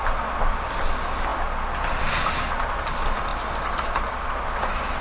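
Computer keyboard typing: quick, irregular key clicks over a faint steady hum.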